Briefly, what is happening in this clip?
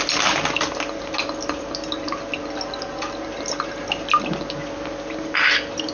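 A glass bottle of soy sauce handled over a ceramic bowl: small clicks and taps of the bottle and its cap, and sauce dripping from the upturned bottle into the bowl, with a steady low hum underneath.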